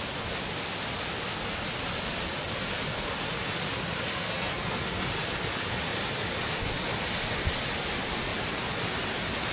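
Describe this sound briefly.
Steady rushing of a waterfall pouring down a rock face into a pool, together with the water of its stream running over rocks.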